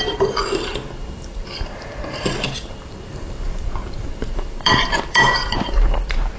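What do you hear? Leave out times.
Chewing and biting as meat is eaten off a beef bone.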